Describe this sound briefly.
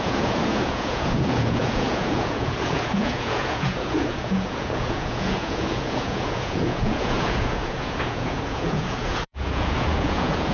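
Steady rushing outdoor noise, mostly wind on the microphone.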